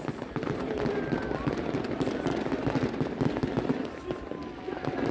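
Fireworks bursting overhead: many quick, irregular pops and crackles, with people's voices underneath.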